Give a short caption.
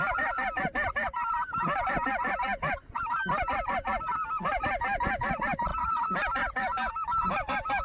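A large flock of snow geese calling, many high honks overlapping in a constant clamour.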